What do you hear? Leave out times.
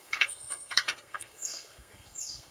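Socket ratchet clicking in short irregular runs, with metal tools tapping and clinking, as the clutch cover bolts are tightened down one after another.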